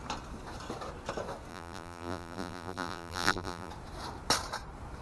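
Parts of a camp wood stove being handled and fitted together: a scatter of light knocks and clicks, with two sharper ones about three and a half and four and a half seconds in.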